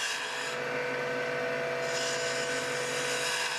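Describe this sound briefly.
Wood lathe running while a lathe duplicator's cutter shaves a spinning French rolling pin: a steady motor hum under a scraping cutting noise. The cutting noise breaks off briefly a few times as the cutter is moved along the template.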